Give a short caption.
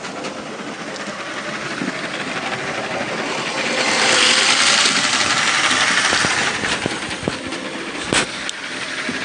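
LEGO 9-volt train motor and wheels whirring on plastic track as the subway train circles its loop.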